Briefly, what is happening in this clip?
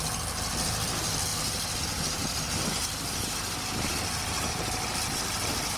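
Diesel engine of an older JCB tracked excavator running at a steady pitch while the machine digs and moves dirt.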